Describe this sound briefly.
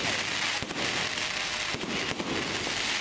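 Aerial fireworks going off in quick succession, a dense stream of sharp bangs and crackles with no break.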